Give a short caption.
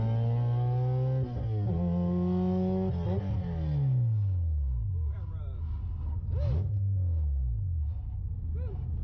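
K24 engine of a swapped Acura Integra, fitted with a Hybrid Racing intake, heard from inside the cabin.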